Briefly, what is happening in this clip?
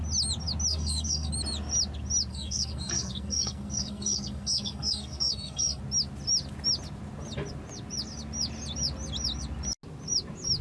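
Newborn chicks peeping together, a rapid unbroken stream of high, falling cheeps.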